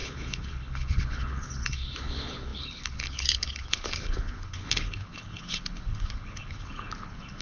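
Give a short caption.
Clicks, taps and rustling from an action camera and its mini tripod mount being handled and adjusted, with a low rumble of handling noise.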